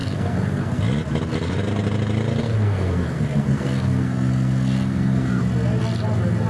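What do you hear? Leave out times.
Engines of several battered compact demolition-derby cars running and revving, the pitch swelling up and down a few times, over the chatter of a crowd.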